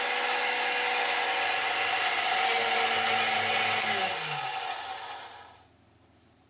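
Innova electric bobbin winder running at speed with a steady whir, winding thread onto a bobbin. A click about three and a half seconds in, then the motor slows down and stops about five and a half seconds in.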